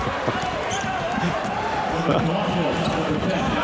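Basketball arena ambience: steady crowd murmur with a basketball being dribbled on the court.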